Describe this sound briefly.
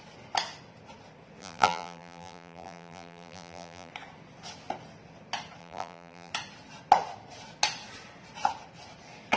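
Hands kneading play dough in a bowl.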